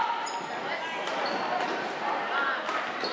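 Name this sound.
badminton racket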